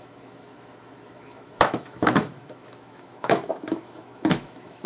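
A translucent plastic lid being fitted onto a white tray and pressed down by hand: about six sharp clicks and knocks over roughly four seconds, starting about two seconds in.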